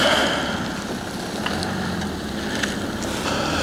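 Volkswagen Touareg's 3.0 V6 diesel engine running at low speed as the SUV crawls onto uneven mud moguls, a steady low hum under outdoor noise, with a short burst of noise just after the start.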